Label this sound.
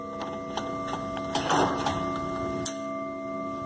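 hum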